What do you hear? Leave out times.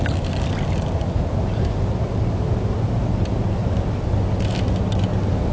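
Water lapping and trickling against a kayak hull over a steady low hum.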